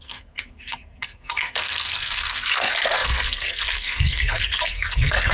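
A few short knife clicks and scrapes as a yam is cut, then water splashing and trickling in a plastic bucket as the yam slices are washed by hand, cutting off suddenly near the end.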